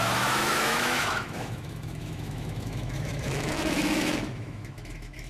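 Plymouth 'Cuda V8 muscle car revving hard, starting suddenly with a loud rush of noise and a rising engine pitch. A second rev climbs about three and a half seconds in, then the engine drops back to a quieter, steady run near the end.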